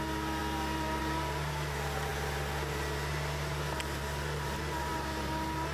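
Avant mini loader's Kubota engine running steadily under load while its ripper tine tears out a tree stump and roots. The engine note shifts pitch once about a third of half a second in, then holds steady.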